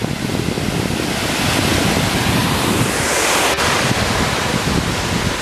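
Waterfall rushing steadily over stepped rock ledges, with wind buffeting the microphone.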